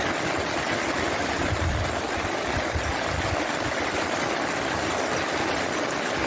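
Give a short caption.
Steady rain falling after a storm, with water running.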